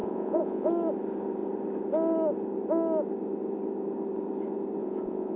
Bartlett, CA, USA - Owl Hooting Near Aeolian Harp
Metabolic Studio Sonic Division Archives:
Recording of a hooting owl inside abandoned factory next to a large silo turned into an Aeolian Harp. Background droning tones are the harp itself which is a series of metal strings running along side the outside of silo. Two microphones are placed near the owl nest and near the aeolian harp/silo
California, United States, 15 June, 02:00